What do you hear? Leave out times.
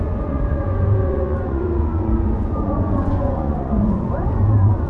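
Bus running, heard from inside: a low engine and road rumble under several whining tones that slide slowly down in pitch, the sound of the Scania L94UB's driveline and ZF Ecomat automatic gearbox winding down as the bus slows.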